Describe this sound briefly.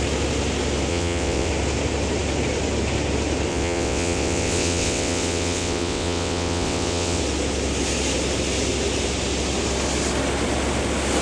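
Tractor-driven multicrop thresher running steadily under load as crop bundles are fed in: a continuous drone of the threshing drum and fans with a low hum from the Mahindra 475 DI SP Plus tractor's diesel engine driving it.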